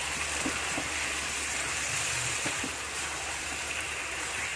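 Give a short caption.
Chicken pieces sizzling and simmering in a wok of fried spice paste and a little water: a steady hiss.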